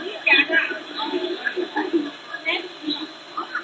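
Indistinct voices of people talking throughout, with no clear words, in audio with the treble cut off.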